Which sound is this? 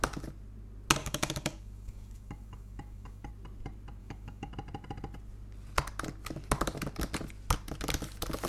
Macbook Keyboard
Macbook Pro Keyboard
computer, keys